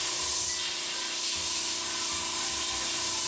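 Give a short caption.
Paasche H airbrush hissing as it sprays ink, the hiss easing and coming back several times as the painter works the trigger, over the steady hum of a small airbrush compressor.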